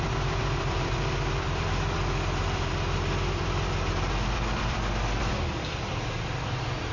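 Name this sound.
wheel loader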